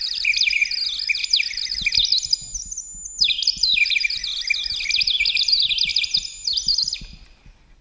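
Rapid high-pitched chirping in two runs of a few seconds each, starting and stopping abruptly, with a short break about two and a half seconds in; near the end there is a single quick rising sweep.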